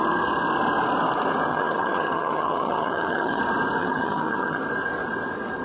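Regner Konrad live-steam garden-railway locomotive running past close by, its steam exhaust mixed with the wagons rolling over the track. The sound is loudest early and fades over the last couple of seconds as the wagons go by.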